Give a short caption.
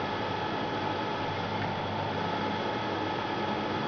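Harrison M300 metal lathe running while turning down an EN24T steel bar: a steady whine with several high, even tones over the constant noise of the cut.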